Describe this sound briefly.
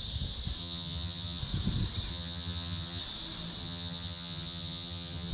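Motor vehicles running slowly on the road, their engines a low hum under a steady high-pitched hiss.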